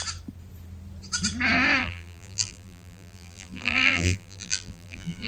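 Goats bleating faintly, three calls a couple of seconds apart.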